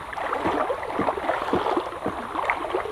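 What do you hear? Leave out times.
Stream water sloshing and gurgling around people wading chest-deep through it, with many small irregular splashes.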